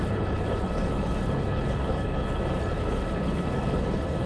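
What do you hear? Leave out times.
Airbus AS350 B3 Esquilo helicopter running steadily, turbine and rotor together: a constant high whine over a deep drone, with no change in level.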